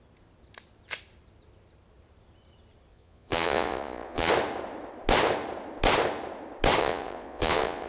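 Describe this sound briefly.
Glock 32 Gen 3 pistol in .357 SIG firing.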